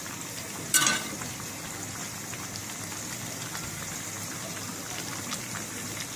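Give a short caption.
Beef curry bubbling steadily in a pan in the juices the meat has released while it is braised with spices.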